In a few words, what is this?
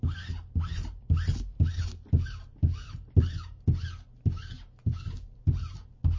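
rubbing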